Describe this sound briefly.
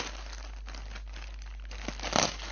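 Plastic poly mailer bag crinkling as it is handled and slit with a utility knife.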